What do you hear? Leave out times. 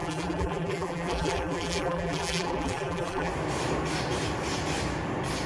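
Interior of an MTR M-Train electric multiple unit running at speed: a steady rumble of wheels on track with a constant high whine.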